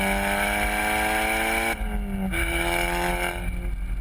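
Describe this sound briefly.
Volkswagen Golf R's turbocharged four-cylinder running through a Borla exhaust under hard driving.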